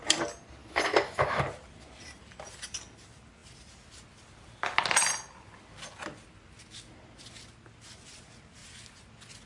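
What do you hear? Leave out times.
Scattered clinks, taps and scrapes of a rusty pressed-steel 1954 Tonka toy trailer body and its small metal parts being handled and turned over on a wooden workbench.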